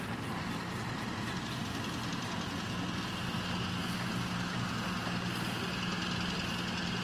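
A steady engine hum, a constant low drone that settles into one held tone about three seconds in, over a background hiss.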